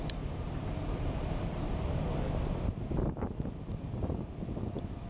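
Steady, loud background noise of ship's engine-room machinery, with a few faint muffled sounds in the second half. It cuts off suddenly just before the end.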